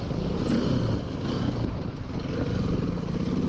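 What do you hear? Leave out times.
Enduro motorcycle engine running under way, its revs rising and falling again and again.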